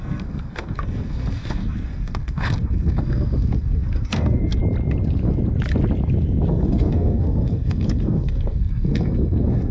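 Wind buffeting the microphone as a heavy low rumble that grows louder about two and a half seconds in, with many small clicks and knocks of water and gear against a plastic fishing kayak.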